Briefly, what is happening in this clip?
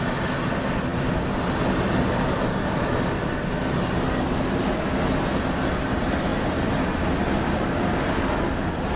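Inside a moving bus's cab at cruising speed: steady engine drone under a constant hiss of tyres on a rain-wet highway.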